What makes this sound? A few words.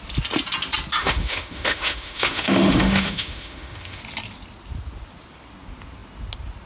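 electric winch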